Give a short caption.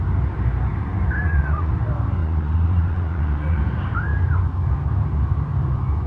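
Young kittens mewing.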